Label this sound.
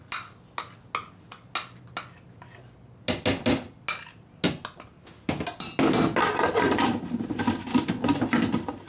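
food processor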